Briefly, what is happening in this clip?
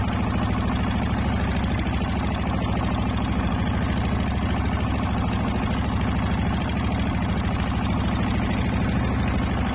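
A boat's engine running steadily at an even speed, giving a loud, unchanging drone.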